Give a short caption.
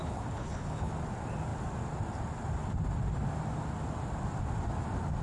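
Outdoor background noise: a steady high-pitched insect drone over a low rumble.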